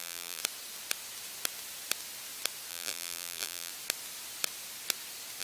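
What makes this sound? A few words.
clicking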